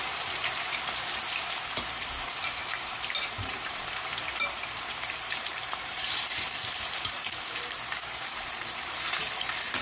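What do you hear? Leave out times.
Flour-coated boneless chicken pieces frying in hot oil in a pan: a steady sizzle with scattered sharp pops and crackles.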